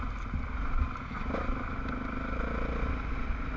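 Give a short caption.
Dirt bike engine running at a fairly steady pitch while riding a trail, under a heavy low rumble.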